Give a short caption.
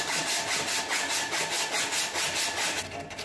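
A strip of sandpaper pulled rapidly back and forth around a wooden handle, shoeshine-style, making a quick, even rhythm of rasping strokes.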